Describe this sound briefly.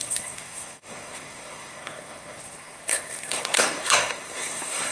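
Handling noises.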